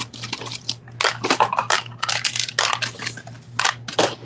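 Strands of 5 mm Czech glass beads clicking and rattling as they are pulled from plastic tubs and laid in a tray, in short irregular clusters of clicks and rustles.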